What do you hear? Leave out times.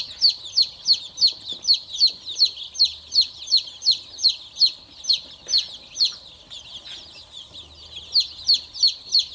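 A brood of Dong Tao chicks peeping.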